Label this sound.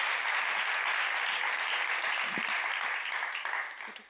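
applause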